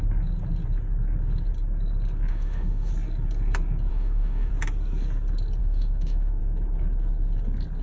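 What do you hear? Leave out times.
Steady low road-and-engine rumble heard inside a moving car's cabin, with scattered small clicks and rattles.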